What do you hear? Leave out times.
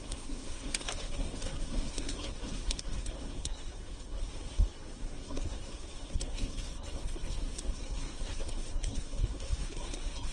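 Mountain bike riding down a forest trail, heard from an action camera on the rider: a steady low rumble with constant clicking and rattling of the bike over the rough ground.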